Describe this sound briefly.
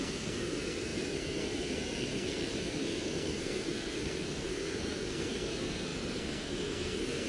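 Waterfall: whitewater pouring over rocks, a steady loud rush of water noise, deepest in the low range.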